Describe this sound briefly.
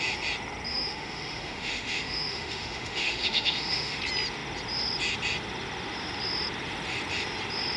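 Bush ambience of insects and birds.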